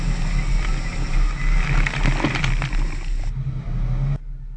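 Off-road 4x4's engine running under load through a mud hole, with mud and water splashing loudest around the middle. A little over four seconds in, the splashing cuts off suddenly, leaving a quieter, steady engine rumble.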